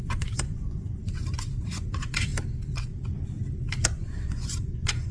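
Chrysalis Tarot cards being flipped through by hand one at a time: a string of light, irregular snaps and slides of card stock, over a steady low hum.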